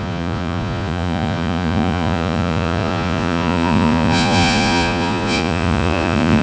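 New York City Subway train on the M line arriving into an underground station, with a steady running hum and rumble that grows louder as it comes in. About four and a half seconds in there is a brief high squeal lasting about a second.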